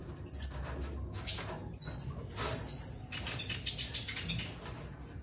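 A caged bird giving short, sharp, high chirps in quick succession while fluttering and rustling in its cage as a hand reaches in to catch it.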